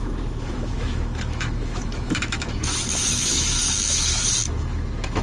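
Fishing reel being cranked in against a hooked lake trout, a mechanical clicking and whirring, with a high hissing whir about two and a half seconds in that lasts nearly two seconds. A steady low hum from the boat's motor runs underneath.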